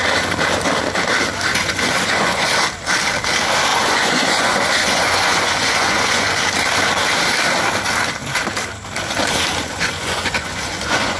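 Loose ice cubes crunching and clattering under dogs' paws as they walk about in a plastic kiddie pool full of ice, a dense, continuous crackle of many small clicks.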